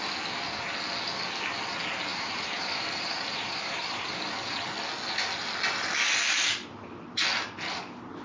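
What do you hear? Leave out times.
Aerosol can of foam shaving cream spraying in a long steady hiss.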